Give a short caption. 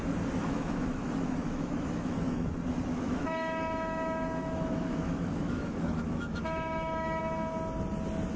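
Steady road and engine noise inside a moving car on a wet road.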